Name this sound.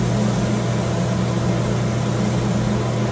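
spray gun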